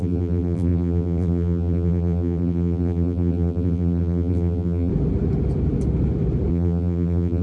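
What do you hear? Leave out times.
Steady low rumble inside the cabin of an Airbus A321neo on descent: its Pratt & Whitney PW1100G geared turbofan engines and the airflow over the fuselage, heard from a window seat beside the wing.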